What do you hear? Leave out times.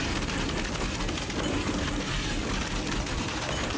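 Concrete pump running while wet concrete gushes from its hose into a footing, a loud dense clatter over a steady engine hum.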